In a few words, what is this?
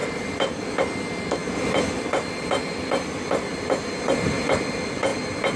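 hammer on anvil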